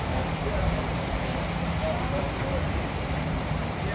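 Floodwater rushing steadily across a road, with a pickup truck's engine running as a low steady hum as the truck drives slowly through the water. Faint voices murmur in the background.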